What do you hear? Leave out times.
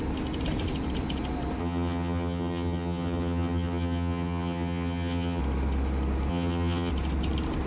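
Dennis Trident 2/Enviro400 double-decker bus driving, heard from inside the passenger saloon. Its retrofitted Cummins ISCe diesel engine runs loud, its note rising and falling as the bus pulls away and eases off, with faint rising and falling whines.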